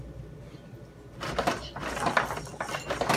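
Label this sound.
baby toy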